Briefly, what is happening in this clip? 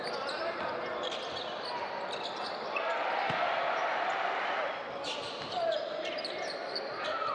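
Basketball game sound in an echoing arena: indistinct crowd voices, with a ball bouncing on the hardwood court now and then.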